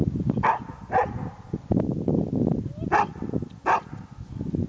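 A German Shepherd-type dog barking four times in two pairs, sharp single barks of protest at being made to walk slowly on lead. A loud low rumbling noise runs under the barks.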